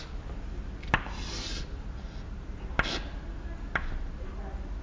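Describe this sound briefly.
Chalk on a chalkboard as lines are drawn: faint scraping strokes, one after another.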